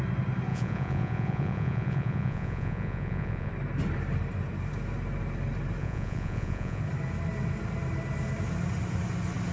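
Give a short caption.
John Deere 8345R tractor's diesel engine running steadily, heard from inside the cab as a low drone, while the grain cart's auger unloads corn into a semi trailer.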